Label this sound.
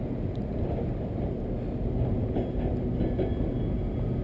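model airplane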